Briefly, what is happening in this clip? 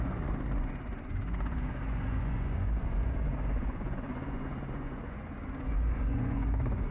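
Radio-controlled helicopter flying a 3D aerobatic display, its rotor and drive giving a steady tone that steps up and down in pitch as it manoeuvres, with repeated surges of low rumble.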